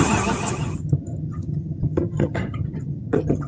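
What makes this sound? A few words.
blender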